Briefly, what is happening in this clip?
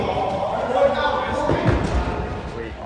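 Players' voices calling out in a large indoor soccer hall.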